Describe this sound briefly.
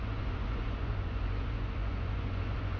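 Cessna 152's Lycoming O-235 four-cylinder engine and propeller running steadily in cruise flight, a constant drone heard from inside the cabin.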